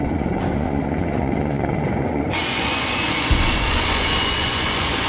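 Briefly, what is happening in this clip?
Bell V-280 Valor tiltrotor's proprotors and turbine engines running.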